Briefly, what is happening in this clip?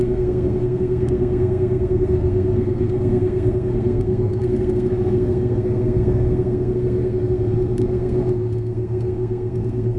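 Cabin noise inside an Airbus A330-200 taxiing, its jet engines running at idle: a steady low rumble under a constant mid-pitched hum, with a few faint ticks.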